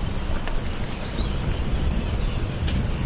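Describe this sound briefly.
Insects in a steady high-pitched, finely pulsing chorus, over a low rumble.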